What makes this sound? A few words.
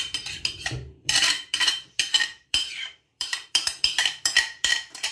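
cutlery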